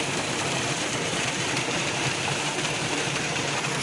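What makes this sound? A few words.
gushing water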